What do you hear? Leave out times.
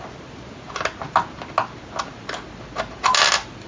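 Scattered light clicks and taps of desoldering work on a TRS-80 Model 1 circuit board as a video RAM chip is freed.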